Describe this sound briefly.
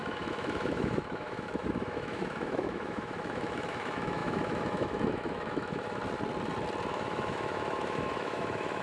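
Kubota ZT155 single-cylinder diesel engine on a two-wheel walking tractor, running steadily as it pulls its steel cage wheels through a flooded paddy field.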